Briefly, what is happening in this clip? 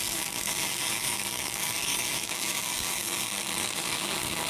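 MIG welder arc running a weld on a steel VW Mk2 GTI rear axle beam.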